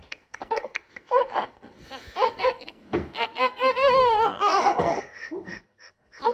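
High-pitched laughter in short repeated bursts, with a longer wavering stretch about three and a half seconds in.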